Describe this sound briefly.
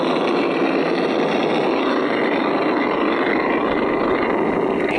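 Radio-controlled crawler truck's electric motor and gears whining steadily as it crawls over loose dirt.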